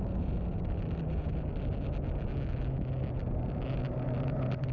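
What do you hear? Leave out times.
BMW S1000RR inline-four sport-bike engine heard from an onboard camera, with heavy wind rush on the microphone. The engine note climbs briefly.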